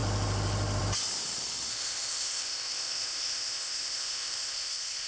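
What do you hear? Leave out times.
Loud steady hiss of compressed air venting from the air compressor, over the idle of its John Deere 4045 four-cylinder diesel.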